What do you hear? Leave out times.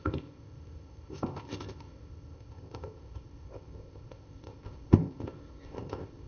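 Scattered small clicks and light knocks, about a dozen spread unevenly, as a radio's circuit board is handled and its selector switch is worked into the radio position. A steady low hum runs underneath.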